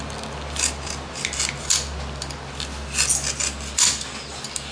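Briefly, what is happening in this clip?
Utility knife cutting a notch into thick, water-softened leather: a run of short scraping cuts and small clicks.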